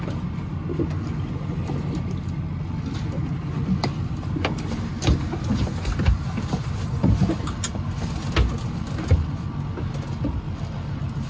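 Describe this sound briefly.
A boat's engine idling with a steady low rumble, with scattered sharp clicks and knocks on the fibreglass deck.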